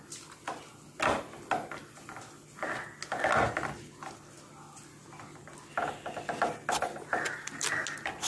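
Hands smearing wet masala paste over fish on a steel plate, with knocks and clicks of the plate on the counter, the loudest about three and a half seconds in, and a run of quick light ticks near the end.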